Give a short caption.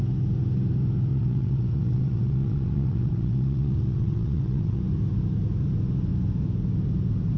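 Cessna T210 Turbo Centurion's turbocharged six-cylinder Continental engine and propeller droning steadily in cruise flight, heard inside the cabin.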